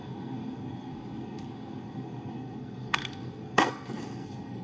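A metal fork clinks twice against a stainless steel mixing bowl while eggs are mashed, two sharp knocks less than a second apart about three seconds in, over a steady low hum.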